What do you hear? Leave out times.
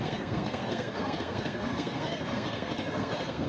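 Express train of LHB passenger coaches passing close by at high speed: a loud, steady rush of wheels on rail with rapid clatter.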